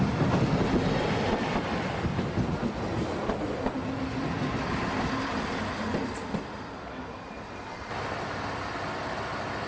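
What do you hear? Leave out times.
A DB class 642 Desiro diesel railcar approaches and runs in close past.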